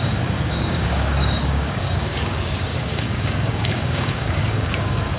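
Steady low rumble of motorbike street traffic, with plastic bags rustling and clicking from about one and a half seconds in.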